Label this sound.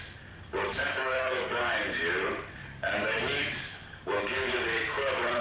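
PA announcement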